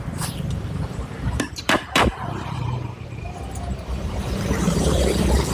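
Pliers and small steel engine parts clicking against the cylinder head of a Honda Grand engine as it is taken apart, with a few sharp clicks about two seconds in. A steady low rumble of vehicle noise runs underneath.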